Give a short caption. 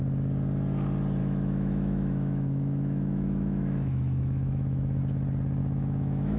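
Chevy Silverado's straight-piped, catless exhaust droning loudly inside the cab while driving. The engine note shifts pitch a couple of times.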